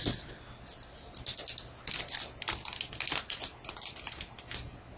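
Foil trading-card booster pack crinkling as it is handled and slowly cut open with safety scissors: an irregular run of small crisp crackles and snips.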